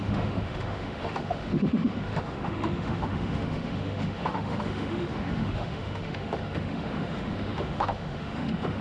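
Fishing boat's engine running steadily, a low hum under a wash of water and wind noise, with a few short knocks.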